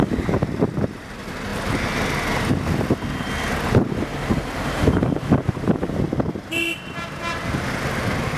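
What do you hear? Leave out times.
Busy road traffic heard from inside a moving car.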